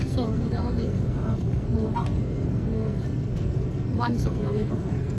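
Steady low rumble of an airliner cabin, with a person's voice talking over it in short phrases.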